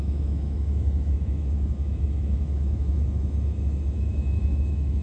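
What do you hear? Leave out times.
Steady cabin noise of an Airbus A320 in its climb after takeoff: the jet engines and rushing air as a deep, even rumble, with a faint steady high tone above it.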